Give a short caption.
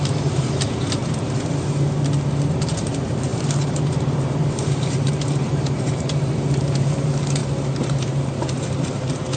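Engine and road noise of a highway coach bus heard from inside the cabin.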